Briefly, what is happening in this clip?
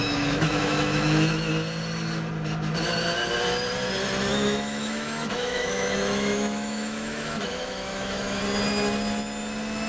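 Porsche 911 GT3 R's flat-six race engine heard from inside the cockpit at racing speed, its pitch climbing and stepping down at each upshift.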